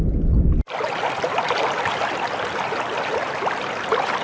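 A low rumbling noise for about a second, then a sudden cut to water trickling and bubbling: a dense fizz of small plops and short rising chirps.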